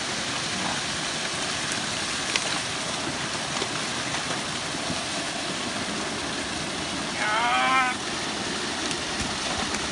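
Small waterfall pouring steadily over rocks into a stream pool. About three-quarters of the way through, a person's voice gives one short call over the water.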